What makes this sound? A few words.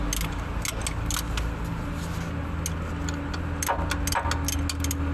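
hand tools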